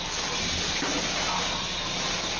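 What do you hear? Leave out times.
Blunt knife scraping loose bark off a grapevine: scratchy, hissing strokes in a few uneven surges.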